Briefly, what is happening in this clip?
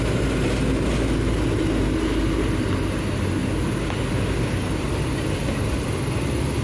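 Heavy vehicles on a rough, unpaved road.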